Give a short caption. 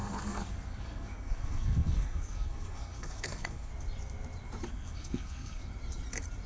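A wooden box and its lid being handled.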